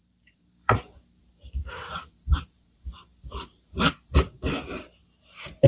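Hard-boiled eggshell being cracked and peeled by hand over a plastic cutting board: an irregular run of short crackles and taps, the loudest near the end.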